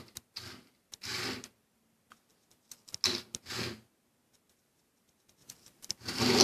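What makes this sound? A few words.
gear motor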